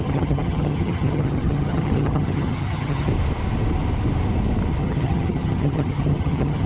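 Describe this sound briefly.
Steady rush of wind over a bike-mounted camera's microphone, with tyre noise on asphalt, as a road bicycle rolls along at speed.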